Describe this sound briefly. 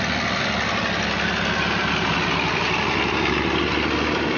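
Tractor engines running: a John Deere 2850 idling steadily close by while a vintage tractor towing a single-chop forage harvester drives up and past.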